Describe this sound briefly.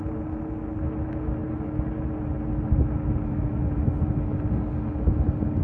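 Electric bicycle's motor whining at a steady pitch while riding.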